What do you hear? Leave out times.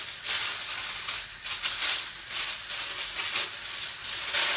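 Greaseproof paper being pulled off, torn and crinkled to fit a frying pan.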